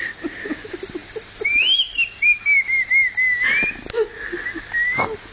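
Parrot whistling a wavering, warbling tune of rising and falling notes for about three and a half seconds, starting a couple of seconds in. A few sharp clicks sound alongside it.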